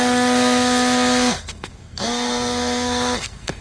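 Samsung smartphone vibrating with an incoming call: two steady buzzes, the first about a second and a half long, the second a little shorter and quieter, with a brief gap between.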